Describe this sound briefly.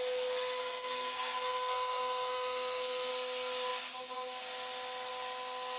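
CNC milling machine cutting aluminum plate with a quarter-inch two-flute carbide end mill spinning at about 15,000 RPM: a steady, high-pitched whine.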